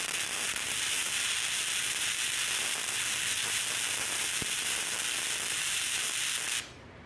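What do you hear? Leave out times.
Flux-core wire welding arc from a Harbor Freight Titanium Easy Flux 125, laying a forward-and-back weave bead on cleaned steel.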